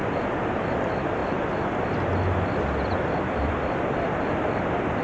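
Light drizzle falling on the leaves and undergrowth: a steady, even hiss.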